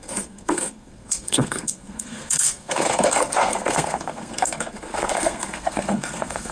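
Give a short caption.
A cardboard toy box and its plastic packaging being handled and pried open: scattered clicks and taps.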